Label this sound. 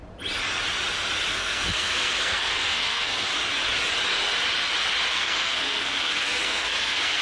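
hair dryer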